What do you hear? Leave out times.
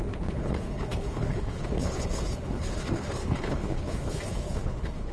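A moving vehicle's engine and road noise: a steady low rumble.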